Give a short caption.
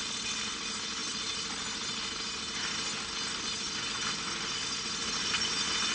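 JCB 3DX Super backhoe loader's diesel engine running steadily as the backhoe works.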